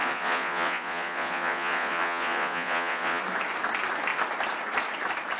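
Audience applauding, a dense steady clapping that fades near the end.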